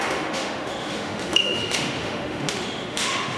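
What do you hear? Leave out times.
Badminton rackets striking a shuttlecock and court shoes squeaking on the sports-hall floor: sharp hits scattered throughout.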